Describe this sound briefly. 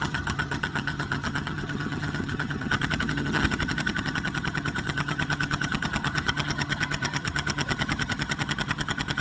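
Single-cylinder diesel engine of a two-wheel walking tractor running under load as it hauls a trailer of rice sacks through deep mud, with a rapid, even chugging.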